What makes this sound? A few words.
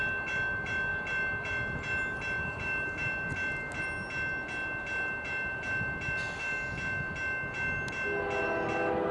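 train horn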